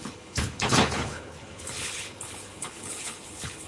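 A clunk of a stainless steel mixing bowl on a steel counter about half a second in, then a soft rustle with light clicks as chicken gizzards are tossed by hand in flour in the bowl.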